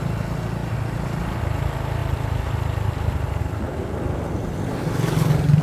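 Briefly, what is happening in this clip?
Motorcycle engine running steadily while riding along a road.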